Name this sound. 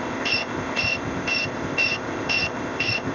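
reversing beeper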